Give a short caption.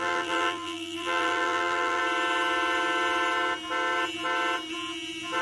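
Several car horns honking over one another: long held blasts broken by short toots, like a traffic jam.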